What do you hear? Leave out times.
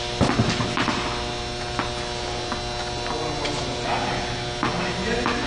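Steady electrical mains hum in an indoor tennis hall, with a few faint scattered taps from the court.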